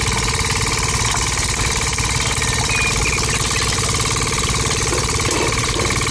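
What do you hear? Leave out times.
A small motor running steadily, driving the belt of a miniature dispensing machine.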